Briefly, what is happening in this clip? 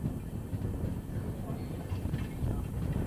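Passenger train running at speed, heard from beside a coach window: a steady rumble of wheels on rail with frequent clickety-clack clicks as the wheels pass over rail joints.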